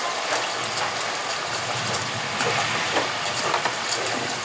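Steady rain falling during a thunderstorm: an even hiss with scattered sharp drop clicks close by.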